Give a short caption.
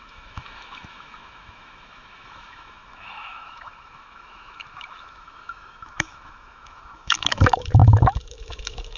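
Water sloshing and gurgling around an action camera as it dips in and out of the sea while snorkelling.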